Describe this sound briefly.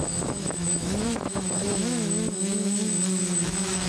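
DJI F450 quadcopter's electric motors and propellers heard from on board.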